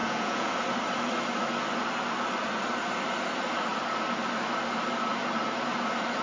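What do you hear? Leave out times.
Electric hand dryer blowing continuously: a loud, even rush of air with a steady motor whine over it.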